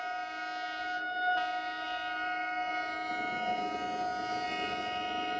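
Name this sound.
train horn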